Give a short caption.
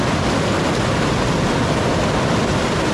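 Steady rushing of a rocky hill stream's rapids, muddy white water pouring fast over boulders.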